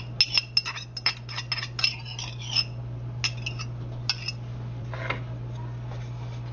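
A metal utensil clinking and scraping against a small ceramic cup as beaten egg yolks are scraped out into a saucepan. There is a quick run of clinks for about three seconds, a few more around four seconds in, and then it goes quieter, with a steady low hum underneath.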